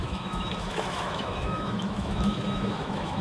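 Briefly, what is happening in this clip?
Water sloshing against pier pilings as a small hooked snook splashes at the surface.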